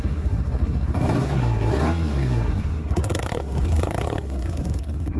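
Small petrol engine of a kids' RZR ML 300 UTV buggy starting up and catching almost at once, then revved up and down several times.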